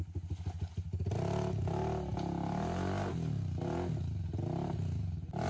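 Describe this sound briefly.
Hero XPulse 200's single-cylinder engine running with an even, low-throttle chug.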